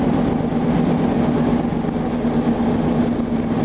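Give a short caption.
Car engine idling, heard from inside the cabin as a steady hum.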